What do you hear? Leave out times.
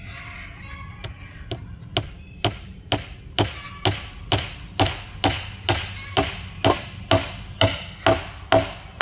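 A nail being driven into a wooden trellis brace with a makeshift striker that is heavier than a hammer, used because no hammer was brought.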